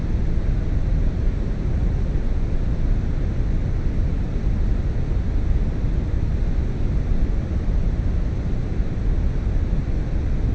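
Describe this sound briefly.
A steady, loud rushing noise, heaviest in the low end, with no clear tone or beat.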